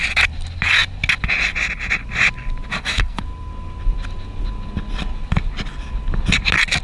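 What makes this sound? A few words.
dog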